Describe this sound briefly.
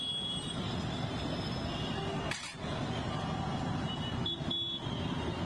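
Busy roadside ambience: a steady rumble of traffic with voices in the background and a few short, high horn-like tones.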